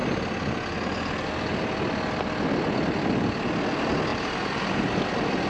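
Mercedes-Benz Vario 4x4 expedition truck driving, its diesel engine running steadily under an even rush of road and wind noise.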